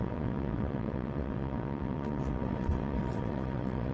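Steady low background rumble with a faint steady hum, and a single short low thump about two and a half seconds in.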